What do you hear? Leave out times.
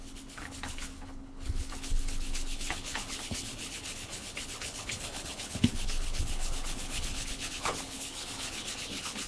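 A strip of fine-grit sanding belt pulled back and forth by hand around an antler knife handle: a long run of quick rubbing strokes, with a couple of brief pauses. This is the fine-grit smoothing stage of the handle.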